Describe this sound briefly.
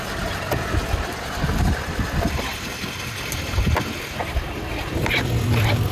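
Food preparation on a wooden board: scattered sharp knocks of a cleaver chopping lamb and a knife cutting vegetables, over steady background noise.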